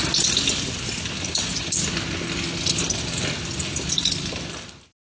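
Beer poured from a can, splashing onto a man's face and beard in the first half-second, then faint scattered drips. It cuts off suddenly near the end.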